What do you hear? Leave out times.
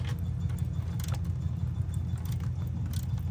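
Scattered metal clicks and clinks of a socket wrench turning out an oil pan drain plug, over a steady low rumble.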